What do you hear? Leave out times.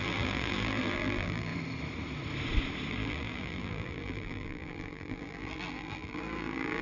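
Kawasaki KX125 two-stroke motocross bike's engine revving up and down through the gears as it is ridden hard, heard from the rider's onboard camera.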